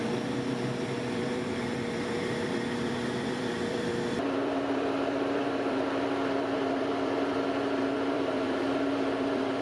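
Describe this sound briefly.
Engine of a Liebherr LTM 1100-5.2 all-terrain crane running at a steady speed with a constant hum.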